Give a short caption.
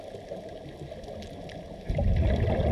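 Scuba breathing heard underwater through a camera housing.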